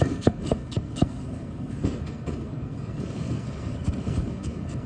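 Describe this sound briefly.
Chinese cleaver cutting an onion on a plastic cutting board.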